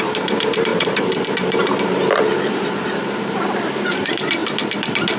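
Steel hand tool tapping on metal parts inside an open Fiat 680 tractor gearbox. It gives two runs of quick light metallic taps, about six a second, and each run ends in a harder strike that rings briefly.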